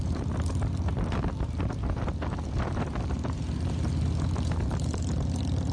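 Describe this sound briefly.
Motorcycle engine running at road speed, heard from the rider's seat, its note shifting up and down now and then, with wind buffeting the microphone.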